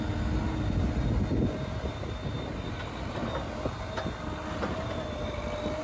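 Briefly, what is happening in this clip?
JCB 214 backhoe's diesel engine running steadily.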